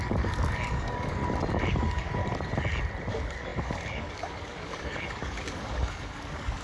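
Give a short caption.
Radio-controlled model lifeboat running across a pond, its motor giving a thin steady whine.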